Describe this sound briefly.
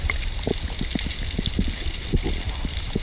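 Underwater ambience heard through an action camera's housing.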